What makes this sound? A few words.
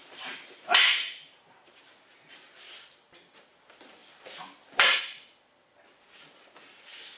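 wooden sticks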